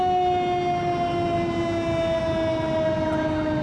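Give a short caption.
Fire truck's mechanical Q-siren.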